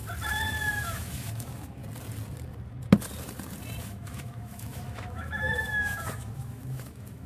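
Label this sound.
animal call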